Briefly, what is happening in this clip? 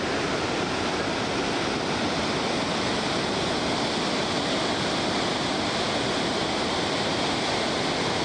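Waterfall: a loud, steady, unbroken rush of falling water.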